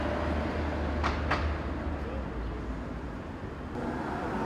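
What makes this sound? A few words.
traffic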